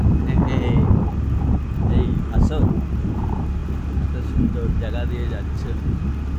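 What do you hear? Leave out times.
Steady low rumble of wind on the microphone and a two-wheeler running along a road while riding.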